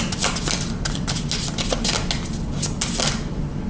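A deck of oracle cards being shuffled by hand: a quick run of light card clicks and riffles that dies away a little after three seconds in.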